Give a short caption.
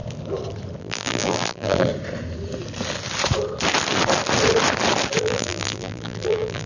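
Chunks of dry coconut husk and potting mix crackling and rustling as they are handled and pressed around the plant's stems in a plastic pot, a string of irregular crackles.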